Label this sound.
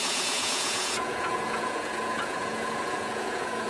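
power tool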